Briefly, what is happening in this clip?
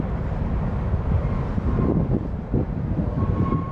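Freight train of tank cars rolling over a steel railway bridge: a steady rumble and clatter of wheels on rails, with a few brief faint squeals.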